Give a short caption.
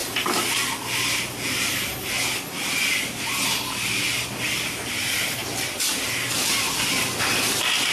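Irregular rustling and scraping.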